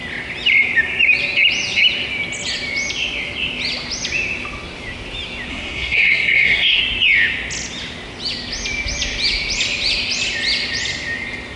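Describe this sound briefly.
Birds chirping in repeated bursts of quick, high chirps, with a faint steady low hum underneath.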